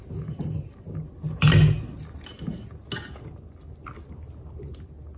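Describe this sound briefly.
A few sharp clinks and knocks of kitchenware.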